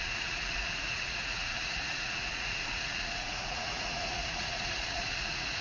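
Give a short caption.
Sport motorcycle cruising at a steady speed: the engine runs evenly under a constant rush of wind noise, with no change in pace.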